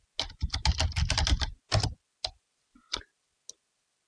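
Typing on a computer keyboard: a quick run of keystrokes over the first two seconds, then a few scattered single key presses.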